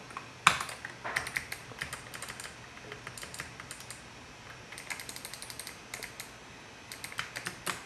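Computer keyboard typing, faint, in quick runs of keystrokes separated by short pauses.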